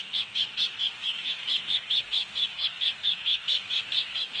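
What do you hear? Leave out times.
Osprey calling at the nest.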